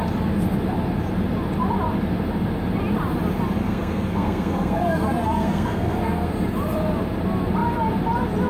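Steady low rumble of a stationary car's engine running, heard from inside the cabin, with faint voices talking in the background.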